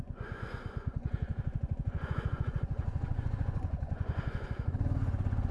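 Motorcycle engine pulling hard up a steep mountain road, its fast, even exhaust beat growing louder; about four and a half seconds in it settles into a steadier, louder note.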